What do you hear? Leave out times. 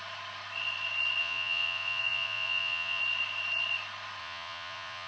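Jouef X 72500 model railcar's sound decoder playing a steady diesel idle through its small speaker.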